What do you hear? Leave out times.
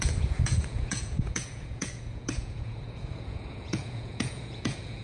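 A hammer driving a tent peg into the ground.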